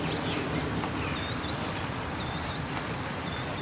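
Birds chirping in short, repeated calls about once a second, over a steady low background noise.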